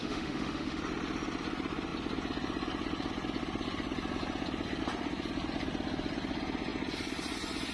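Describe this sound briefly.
Engine-driven homemade circular sawmill running steadily, its blade cutting through an old mahogany log.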